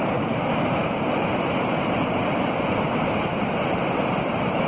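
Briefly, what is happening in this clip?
The Rhine Falls, a large waterfall, pouring over its rocks.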